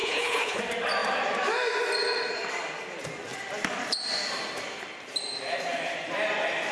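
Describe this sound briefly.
Dodgeballs knocking off the floor and off players in an echoing gym.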